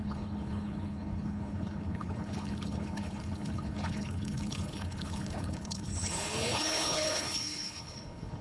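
Water pouring and dripping off a Multiplex Easy Star RC plane as it is lifted out of the water, over a steady low hum. About six seconds in, the plane's brushless electric motor and propeller spin up in a quickly rising whine that levels off, then fades as the plane flies off.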